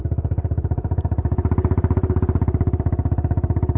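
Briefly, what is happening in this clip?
Royal Enfield Bullet 500 single-cylinder engine running through a Punjab Long Bottle silencer, cruising at low revs in a high gear.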